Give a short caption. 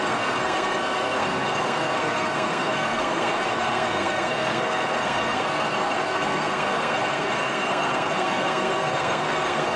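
Colchester Master 2500 centre lathe running steadily with a constant whine.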